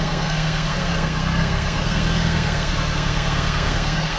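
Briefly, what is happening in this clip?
UAZ 4x4's engine running under load as it drives through swamp water and mud, its pitch rising and falling as the throttle is worked.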